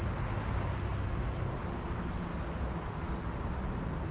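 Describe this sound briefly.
Steady low rumble of a car moving slowly, road and tyre noise.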